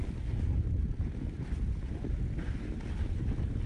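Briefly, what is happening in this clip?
Wind noise on the microphone of a mountain bike riding downhill over packed snow, with the tyres hissing and crunching on the snow; short brighter scrapes come and go over a steady low rush.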